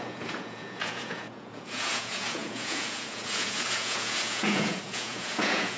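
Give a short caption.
Kitchen work sounds from chocolate making: utensils, trays and containers being handled, with many short knocks and clatters.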